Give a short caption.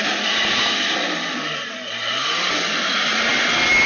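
Lifted Jeep Cherokee's engine revving hard under load as it climbs a steep rock ledge. The revs rise and fall.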